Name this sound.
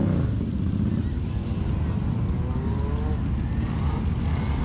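motorcycle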